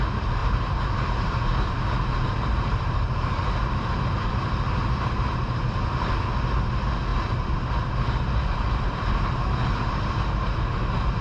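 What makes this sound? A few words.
boat engine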